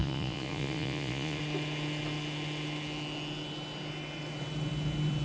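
Small 24 V brushless DC motor with built-in driver (BL2854D) running at steady speed with a small propeller on its shaft: a steady low hum with fainter higher tones above it, getting a little louder in the last couple of seconds.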